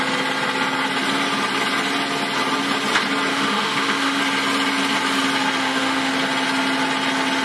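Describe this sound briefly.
Doosan mini excavator's diesel engine running steadily under load while it works its boom to climb onto a dump truck bed.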